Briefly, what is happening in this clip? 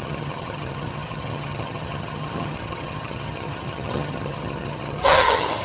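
Large high-water rescue truck idling with a steady low hum.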